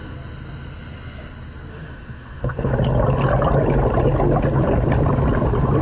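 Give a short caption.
Scuba diver breathing through a regulator underwater.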